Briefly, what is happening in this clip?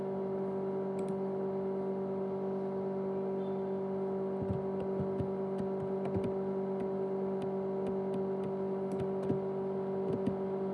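A 500 GB USB hard drive running loudly with a steady, even hum, with faint scattered clicks and one sharper click a little past the three-quarter mark.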